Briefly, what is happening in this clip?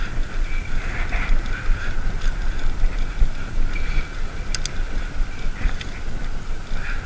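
Riding noise picked up by a bike-mounted GoPro on a Giant Escape 2 hybrid bicycle rolling along pavement: a steady low rumble of wind and road vibration on the camera.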